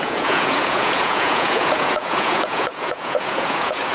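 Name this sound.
stream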